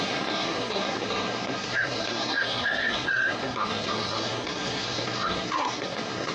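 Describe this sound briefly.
Birds calling: short whistled chirps at irregular intervals, some sliding downward in pitch, over a steady background hiss, with scattered sharp clicks.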